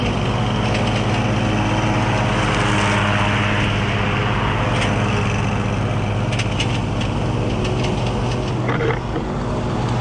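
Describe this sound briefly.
A John Deere QuikTrak stand-on mower and a Stihl string trimmer running together in a loud, steady engine drone.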